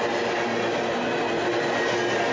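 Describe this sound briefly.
Freight cars of a long train rolling past close by: steel wheels rumbling and clattering on the rails. The sound is loud and steady throughout.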